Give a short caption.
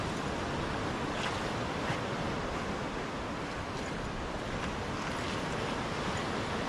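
Steady wash of lake waves with wind on the microphone.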